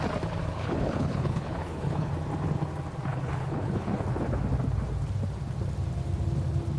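A thunderclap cracks suddenly at the start and rumbles away over a couple of seconds, with further crackles of thunder about a second and three and a half seconds in, over steady rain. A low steady drone runs underneath.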